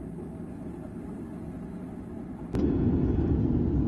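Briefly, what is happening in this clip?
Steady low rumble of a jet airliner in flight, heard inside the cabin.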